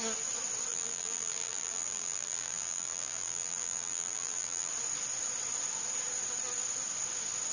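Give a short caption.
A steady, high-pitched insect chorus runs throughout.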